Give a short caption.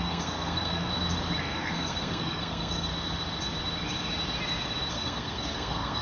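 Outdoor ambience dominated by insects.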